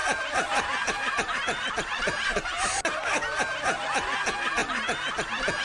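Loud, rapid laughter running without a break, in quick falling 'ha' strokes, cutting off suddenly near the end.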